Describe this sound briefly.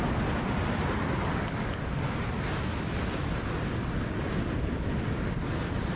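Surf breaking and washing up the beach in a steady, loud roar of noise, with wind buffeting the microphone.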